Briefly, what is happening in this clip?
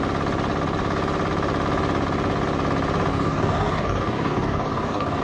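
Engine of a small wooden tourist boat running steadily at an even speed, heard from on board.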